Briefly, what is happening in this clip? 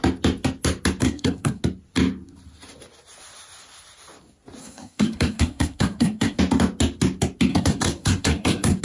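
Hands patting a ball of bazlama dough flat on a floured wooden board.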